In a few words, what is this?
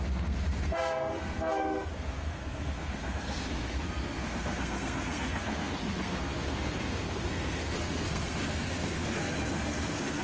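freight train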